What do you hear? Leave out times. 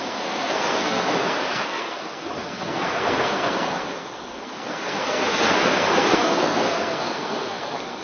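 Ocean surf.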